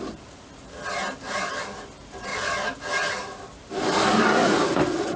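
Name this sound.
wooden carriage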